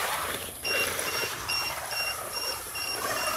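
A 1/12-scale RC crawler's electric motor and drivetrain whir as it drives over grass. From about half a second in, a steady run of short high beeps sounds, about two and a half a second, which the driver takes for the low-voltage warning of the car's LiPo battery.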